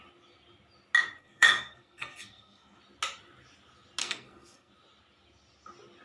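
Metal ladle clinking against the side of a stainless steel cooking pan while stirring a gravy: about six sharp clinks, loudest about one and a half seconds in.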